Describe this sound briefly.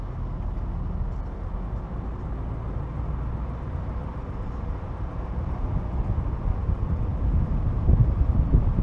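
2014 Ford Mustang GT's 5.0-litre V8 rumbling at low road speed, heard up close from a camera on its hood.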